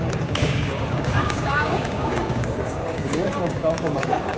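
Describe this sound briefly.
Sports hall background during handball practice: scattered knocks of handballs bouncing on the hall floor over a constant mix of indistinct voices.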